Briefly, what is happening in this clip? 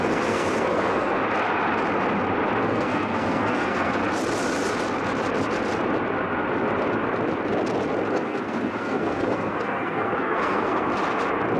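Boeing 777's twin jet engines at take-off power during the take-off roll on a wet runway.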